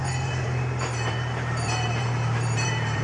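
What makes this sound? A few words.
engine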